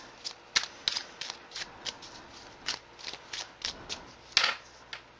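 A deck of tarot cards being shuffled by hand: a run of irregular soft clicks and flicks, with a longer swish of cards near the end.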